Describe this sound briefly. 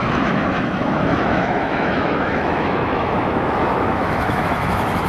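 Jet engines of a landing Southwest Airlines Boeing 737, a steady loud engine noise as the airliner passes close on approach.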